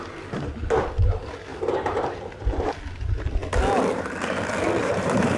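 Roller skate wheels on paving: two sharp clacks, one at the start and one about a second in, then a low rolling rumble. Near four seconds the sound changes abruptly to open-air hiss with indistinct voices.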